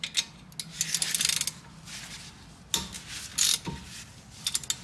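Short runs of rapid ratcheting clicks, one longer run about a second in and a few shorter ones later, from a ratchet mechanism being worked while the front brake caliper is freed.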